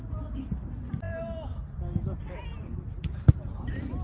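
Players' voices calling on a jokgu court, with one drawn-out high call a little over a second in. About three and a half seconds in, the jokgu ball is struck once with a single sharp thump.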